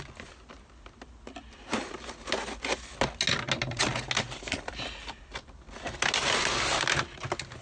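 Cardboard packaging being opened and handled by hand: scattered taps, clicks and scrapes, with a longer rustling scrape about six seconds in.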